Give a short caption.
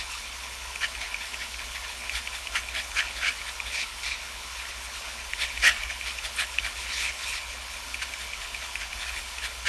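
TWSBI ECO fountain pen with an extra-fine steel nib scratching faintly across paper, writing Japanese characters in quick short strokes that come in clusters with a few brief pauses.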